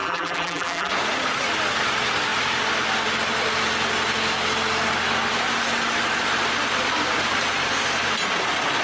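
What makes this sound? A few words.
diesel engine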